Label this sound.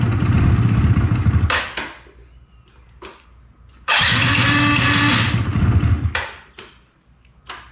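scooter engine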